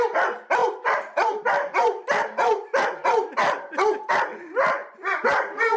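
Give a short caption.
Dogs barking: a single bark, a brief pause.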